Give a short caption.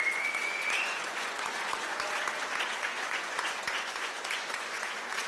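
Audience applauding, dense steady clapping.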